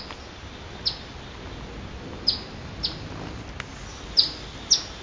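A female phoebe gives six sharp alarm chips, about a second apart. Each chip is a short note that drops quickly in pitch. She is upset at an intruder looking at the chicks in her nest.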